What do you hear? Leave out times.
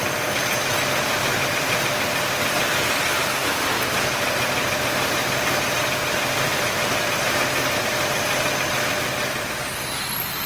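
Diesel engine of a Peterbilt concrete mixer truck running steadily.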